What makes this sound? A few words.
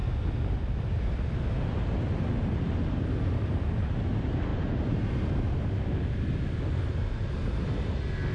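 motorcycle engine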